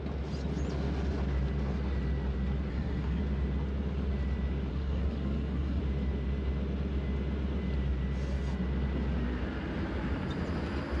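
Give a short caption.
Jeep driving along a dirt trail, heard from inside the vehicle.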